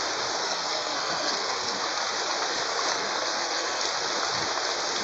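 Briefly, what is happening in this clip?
Heavy rain falling steadily, with runoff pouring off the roof edge, making an even hiss.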